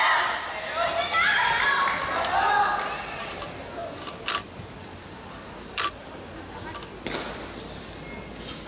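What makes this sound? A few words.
crowd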